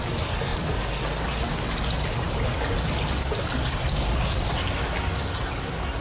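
Steady rush of a flowing stream, with a few faint crisp cuts of a kitchen knife slicing a green bell pepper held in the hand.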